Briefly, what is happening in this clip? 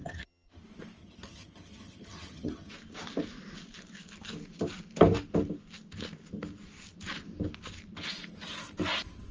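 A wooden stick scrapes and taps against a plastic tub while two-part epoxy is stirred. After a sudden break, a brush works epoxy onto a table's bark edge, making irregular scrapes, dabs and knocks.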